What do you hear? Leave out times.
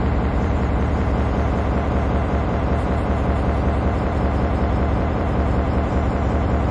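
A steady, low mechanical drone with a fine, even pulse, running unchanged throughout.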